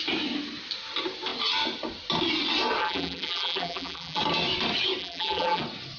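Steel slotted spoon scraping and clattering against a steel kadhai, in irregular strokes, as fried grated potato is lifted out of the oil, with hot oil sizzling underneath.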